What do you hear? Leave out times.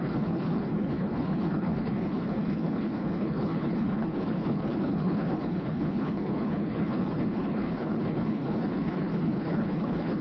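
Steady cabin roar of a Boeing 737-200's Pratt & Whitney JT8D turbofan engines at taxi power, heard from a seat right beside the engine. The noise is even throughout, with no spool-up.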